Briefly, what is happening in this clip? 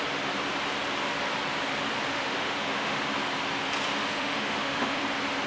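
Steady background noise with a low hum.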